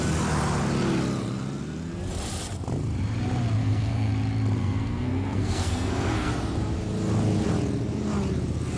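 Several motorcycle engines running hard together, revving up and down as they accelerate, with three sharp whooshes as they sweep past. The engine sound dies away at the end.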